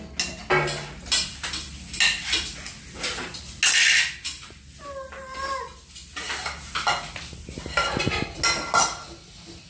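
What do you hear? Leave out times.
A steel spoon scraping and clinking against a non-stick kadai (deep frying pan), in irregular strokes with short pauses between them.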